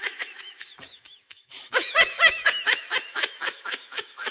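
High-pitched laughter in quick ha-ha-ha bursts, in two bouts with a short pause about one and a half seconds in.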